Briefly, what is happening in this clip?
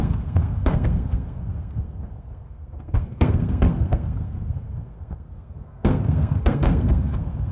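Large 30 cm (shakudama) aerial firework shells bursting one after another: about nine sharp booms, some in quick pairs, each trailing off in a long low rumble.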